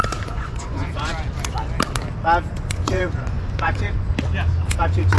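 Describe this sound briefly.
Pickleball rallies: sharp pops as paddles strike the hollow plastic ball, with quieter bounces on the hard court, coming in quick irregular series.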